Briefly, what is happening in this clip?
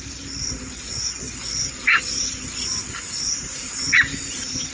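Grey francolin calling.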